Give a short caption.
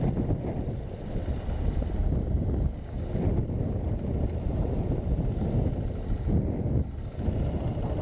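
Motorcycle engine running.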